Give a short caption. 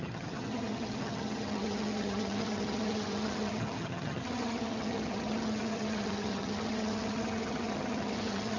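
Quadcopter's four 880Kv brushless motors and 9-inch propellers buzzing steadily in flight, heard from the onboard camera over a rushing noise from the propeller wash. The pitch wavers slightly as the motors adjust their speed.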